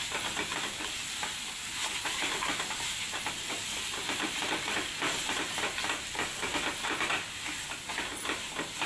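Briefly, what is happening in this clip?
A spatula stirring and scraping mashed sweet potato and sugar around a non-stick kadhai in repeated, irregular short strokes, over a steady sizzle of the mash frying in ghee.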